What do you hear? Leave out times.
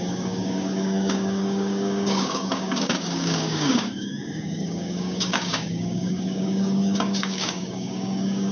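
Electric centrifugal juicer motor running with a steady hum while vegetable and fruit pieces are pushed down its chute. Its pitch sags several times as the pieces load the blade, with short crackles from the produce being shredded.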